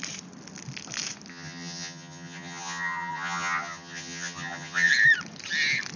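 A toddler's high-pitched squeals, three of them from about two and a half seconds in, the loudest about four and a half seconds in, over the steady hiss of splash-pad fountain jets.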